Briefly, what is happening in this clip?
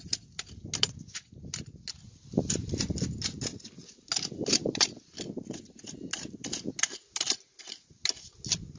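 Small hand tools tapping and scraping against rock in a crevice.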